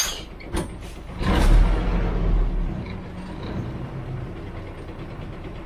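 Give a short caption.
Cabin of a Yangtze River front-engine city bus under way, the engine running under clicks and creaks.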